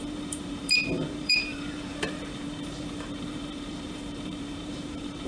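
Analox Ax60+ gas monitor central display giving two short high beeps about half a second apart while its Accept/Test button is held to reset a CO2 alarm, with a faint click after them. A faint steady low hum runs underneath.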